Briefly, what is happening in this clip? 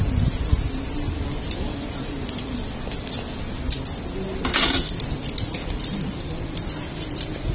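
Metal dishes and cooking utensils being handled.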